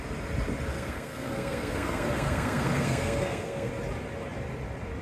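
Large modern diesel tractor driving past, its engine noise swelling to its loudest about three seconds in and then fading as it moves away.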